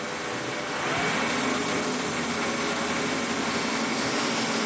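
Benchtop metal lathe running steadily as it turns a resin pen blank, a motor hum with a faint whine, growing louder about a second in.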